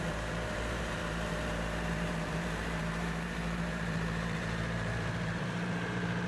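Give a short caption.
Massey Ferguson 3075's 90 hp turbocharged Perkins diesel engine working under load while pulling a three-furrow Vogel & Noot plough through light fen silt.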